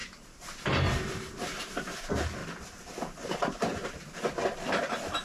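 A few faint knocks and thumps, the two loudest about one second and about two and a half seconds in.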